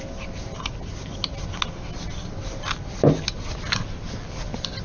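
Plastic fitting wrapped in plumber's tape being screwed by hand into the plastic end cap of a reverse osmosis membrane housing: faint rubbing and small clicks of plastic on plastic, with one sharper click about three seconds in.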